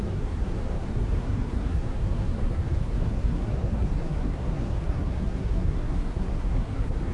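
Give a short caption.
Steady brown noise: a deep, even hiss with most of its weight in the low end.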